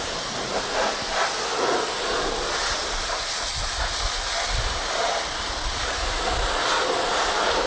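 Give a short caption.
High-pressure water jet from a pressure-washer lance hitting a truck's wheel and underbody: a steady hissing spray.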